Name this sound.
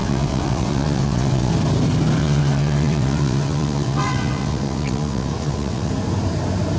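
traffic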